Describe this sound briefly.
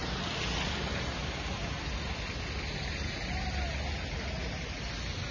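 Street traffic ambience.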